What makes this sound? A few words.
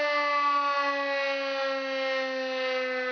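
air-raid siren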